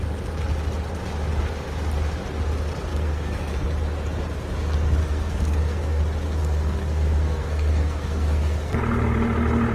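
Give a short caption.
Engine running steadily. First a low rumble.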